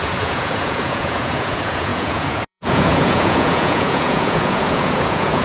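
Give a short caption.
Brook water rushing steadily.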